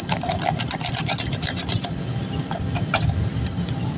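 Crinkling ticks of a small sachet being squeezed and shaken empty over a plastic jar, a dense run of quick ticks for about two seconds, then a few scattered ones.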